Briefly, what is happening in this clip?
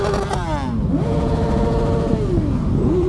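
Motorcycle engine on the move, over steady wind and road noise.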